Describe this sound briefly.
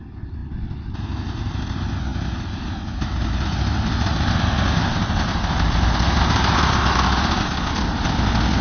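Tractor engine running with a reaper cutting standing wheat: a steady low engine note under a loud, rushing noise.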